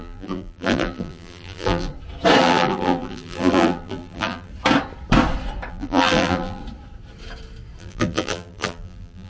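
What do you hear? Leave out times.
Irregular knocking, scraping and rubbing of a sheet-metal furnace blower housing and a wrench being handled.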